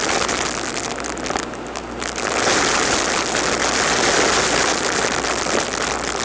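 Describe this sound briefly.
Shark DuoClean upright vacuum running on a hard floor.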